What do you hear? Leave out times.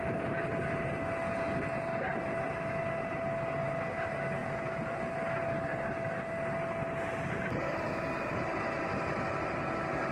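ROPA Maus sugar beet cleaner-loader running as it picks up beets from the clamp and conveys them into a trailer: a steady mechanical rumble of machinery and tumbling beets.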